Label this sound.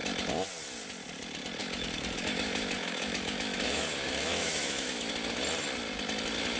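chainsaw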